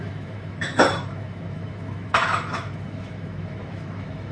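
Two brief clatters of cookware or utensils, about a second and a half apart, over a steady low hum.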